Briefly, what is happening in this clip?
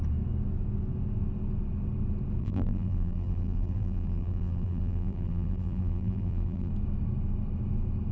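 John Deere 9500 combine running while harvesting soybeans, heard from inside the cab: a steady low drone of engine and threshing machinery.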